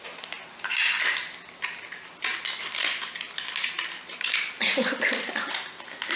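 A small cardboard product box being handled and opened to get the concealer tube out: irregular crinkles, clicks and scrapes of card.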